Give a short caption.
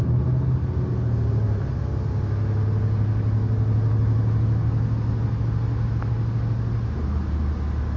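A 2019 New Flyer XN40 bus's Cummins L9N natural-gas engine, heard from inside the cabin, running under load as the bus drives along.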